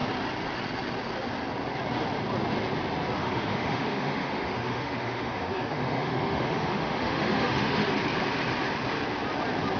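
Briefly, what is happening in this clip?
Passenger train hauled by a ChS4t electric locomotive pulling out.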